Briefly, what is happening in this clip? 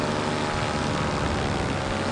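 Parajet Maverick paramotor's Moster 185 two-stroke engine and propeller running steadily in flight.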